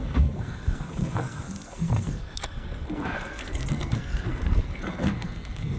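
Wind on the microphone and water sounds aboard a small boat at sea: an uneven low rumble with scattered knocks, one sharp click about two and a half seconds in.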